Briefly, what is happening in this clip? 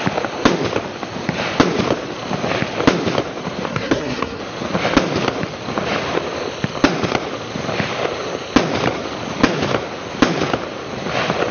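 Primed Pyrotechnics 1.3G firework barrage cakes firing.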